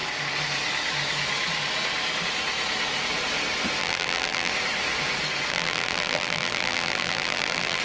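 Homemade band sawmill running, its motor and band blade making a steady, even whirring noise.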